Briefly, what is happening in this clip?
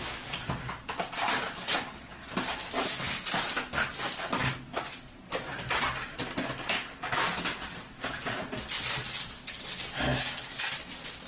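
Hockey trading cards and their packs being handled at a counter: irregular rustling, crinkling and light clicks as packs are opened and cards are flipped through and sorted.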